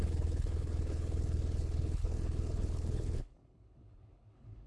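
Truck's car-audio subwoofers, driven by Taramps Smart 8K amplifiers, blasting a 20 Hz test tone for about three and a half seconds and then cutting off suddenly. The tone is loud and harsh, the recording overloaded. It is an SPL burp that measures 154.25 dB at 20 Hz.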